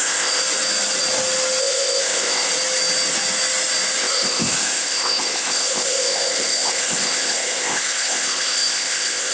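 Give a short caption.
Vacuum cleaner running steadily, a constant rushing drone with a steady whine on top, as its floor nozzle is worked over carpet.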